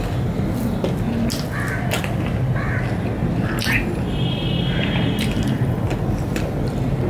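Eating by hand from a steel plate: fingers mixing rice and fish curry, then chewing with wet mouth sounds and a few sharp smacks, the loudest about three and a half seconds in as a mouthful is taken.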